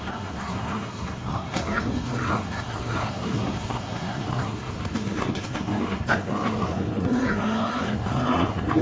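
Two pugs play-fighting over a toy, with short growls and snorty grunts, over the steady sizzle of chicken deep-frying in oil.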